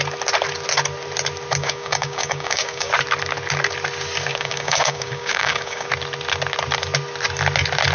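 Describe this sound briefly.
Light metallic clinks and taps of thin metal rods against copper pipes and the workbench, as the rods are slid through the pipes' holes to assemble a small grill grate.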